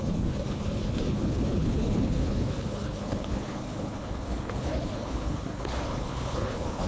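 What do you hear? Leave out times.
Wheels rolling over asphalt, with wind on the microphone.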